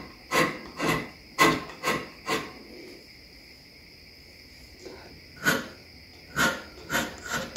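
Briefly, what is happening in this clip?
Hand scraper strokes on the cast iron compound slide of a Grizzly lathe, scraping down high spots so the slide sits flat.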